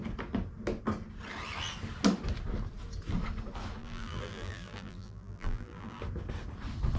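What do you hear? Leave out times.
A large sheet of carbon-fibre-pattern vinyl wrap rustling and scraping as it is handled against a jet ski hood, with spring clamps being worked. Scattered sharp clicks and knocks run through it.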